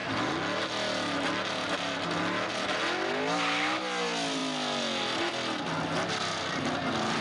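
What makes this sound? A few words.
drag car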